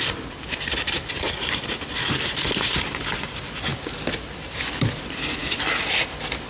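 Paper handling: stiff journal paper rustling, with scattered light taps and crackles as a folded paper insert is worked and tucked back into the page.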